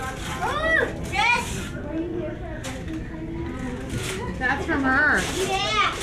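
Children's voices and chatter: short high-pitched calls about a second in, then murmur, and more talk near the end.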